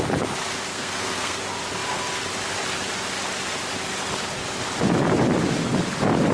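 Wind buffeting the microphone: a loud gusty rushing at the start and again from about four and a half seconds in, with a quieter steady hiss in between. A faint steady hum runs under the quieter part.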